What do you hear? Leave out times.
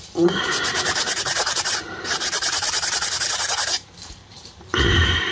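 A handheld nail file rasping fast back and forth across a hard poly gel false nail tip, sanding it to shape.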